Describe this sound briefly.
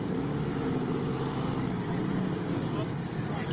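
Street traffic at an intersection.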